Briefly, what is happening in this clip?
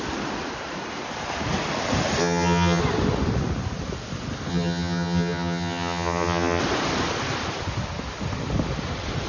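Small ocean surf breaking and washing up over the sand, its rush swelling and easing with each wave, with wind buffeting the phone's microphone.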